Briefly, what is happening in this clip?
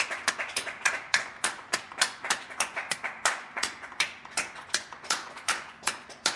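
People clapping on the balconies of the surrounding apartment blocks.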